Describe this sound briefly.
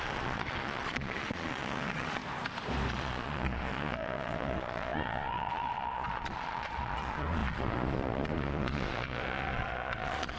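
Ice hockey skates scraping and carving on the ice during play, heard from the skater's own helmet, with scattered knocks of sticks and puck and a continuous rush of noise.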